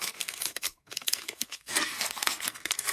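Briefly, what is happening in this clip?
Paper and plastic packaging rustling and crinkling in the hands as small items are slid into a translucent paper bag and sheets of stationery are handled.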